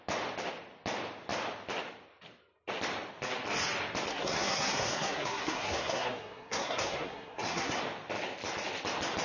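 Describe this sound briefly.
Repeating firework cake firing shot after shot.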